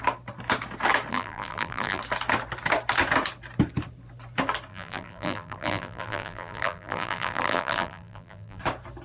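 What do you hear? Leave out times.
Hands opening an action figure's cardboard window box and clear plastic tray: irregular clicking, crinkling and rustling of packaging, in clusters, as the figure is worked free.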